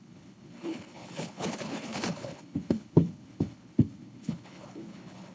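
Rustling and scraping handling noise, then about six short soft knocks or taps spaced over a second and a half.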